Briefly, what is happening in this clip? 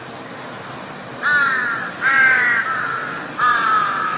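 Crows cawing repeatedly.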